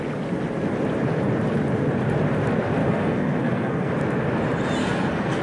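Ocean surf washing onto a beach: a steady, loud roar of breaking waves, with a faint high wavering cry about five seconds in.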